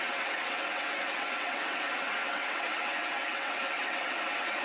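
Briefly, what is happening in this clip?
Scale radial-engine sound of a Pratt & Whitney Wasp, played by a Mr. RCSound V4 sound module through two 3-inch speakers in an RC A-1 Skyraider model, running loud and steady.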